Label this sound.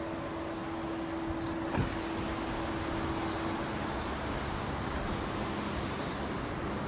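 car door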